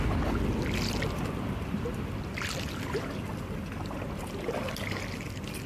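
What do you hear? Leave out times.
Small waves lapping on a pebble shore, with irregular splashes and clicks of water washing over the stones.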